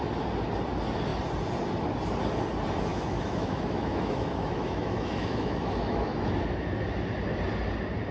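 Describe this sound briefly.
JR East E235-1000 series electric commuter train departing and running past: a steady rumble of wheels on rail and traction motors.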